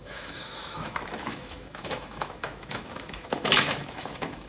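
Footsteps crunching on loose track ballast, irregular steps that grow louder towards the end.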